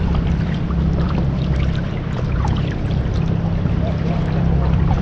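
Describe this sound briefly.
Water trickling and splashing around a sea kayak being paddled with a Greenland paddle: drips and small splashes from the blade.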